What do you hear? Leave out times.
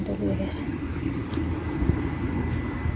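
Steady low rumble of a motor vehicle.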